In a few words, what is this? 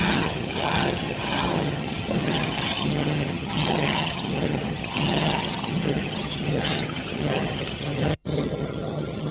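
filling machine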